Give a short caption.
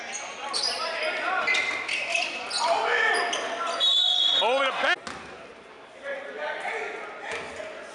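Live basketball game in a large gym: players and spectators shouting and talking over the ball bouncing on the hardwood floor.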